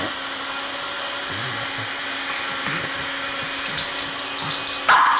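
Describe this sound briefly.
Pug snorting and scuffling as it noses and paws at a mattress zipper.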